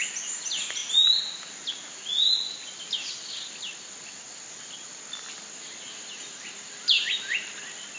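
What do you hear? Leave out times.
Forest birds giving scattered short chirps and quick slurred whistles, in a few brief bursts, over a thin, steady high insect whine.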